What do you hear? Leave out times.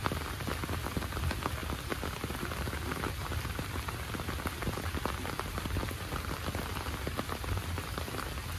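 Steady rain falling, a dense patter of many small drops over a constant hiss.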